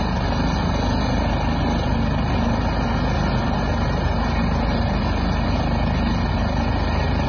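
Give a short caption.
Eurocopter EC135 air-ambulance helicopter running on the ground with its rotor turning.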